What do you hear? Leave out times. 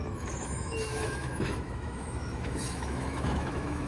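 Automated side-loader garbage truck working a curbside pickup: diesel engine running and revving as the arm lifts and dumps a recycling cart.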